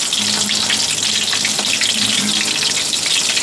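Guacamole-and-flour-coated chicken deep-frying in hot oil: a steady, dense crackle and bubbling of the oil.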